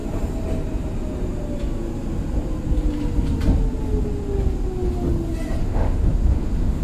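Meitetsu 6000-series electric train heard from inside the car, rumbling on the track as its motor and gear whine falls slowly in pitch while it slows toward a station. A few sharp clicks cut in, the loudest near the end.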